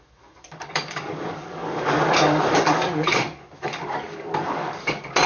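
Metal roller tubes and corner castings of a loosened Newman M3 screen-printing roller frame clattering and scraping on the table as the frame is shifted and swung open at one corner, with a sharp metal click near the end.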